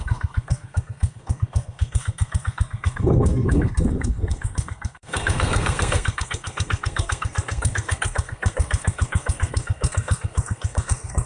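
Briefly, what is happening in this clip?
Two-wheel hand tractor's single-cylinder diesel engine running under load as it pulls a plough through dry field soil, a rapid, even chugging.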